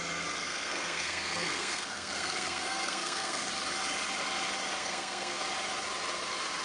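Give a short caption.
iRobot Roomba s9+ robot vacuum running on a hard wood-look floor.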